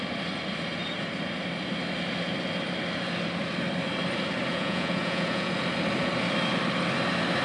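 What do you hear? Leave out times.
John Deere 8370RT track tractor's diesel engine running steadily as it pulls a 24-row corn planter past, getting louder as the tractor comes closer.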